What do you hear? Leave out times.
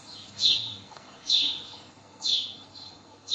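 A bird chirping.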